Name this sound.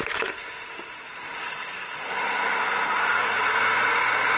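jet ski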